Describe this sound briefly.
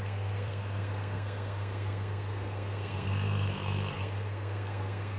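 Bullmastiff puppy snoring in its sleep.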